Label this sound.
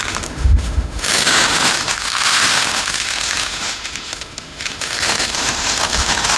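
leaves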